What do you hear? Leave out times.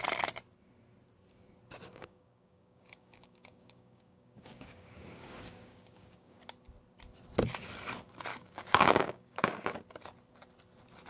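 Plastic or paper packaging being handled, crinkled and torn open.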